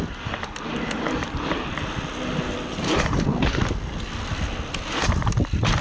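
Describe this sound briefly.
Wind buffeting a GoPro Hero 6's microphone while riding a mountain bike, over the tyres' rumble on pavement. A few sharp clicks and rattles come as the bike rolls over sidewalk joints and edges.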